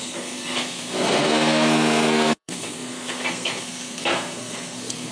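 Meat skewers sizzling and crackling over a charcoal grill, with a steady low hum beneath. About a second in, a loud engine-like drone swells and holds for about a second and a half, then cuts off abruptly. A sharp pop comes a few seconds later.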